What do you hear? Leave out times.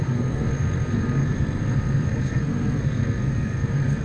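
Jet airliner cabin noise in flight: a steady low rumble of engines and airflow, with a faint steady hum over it.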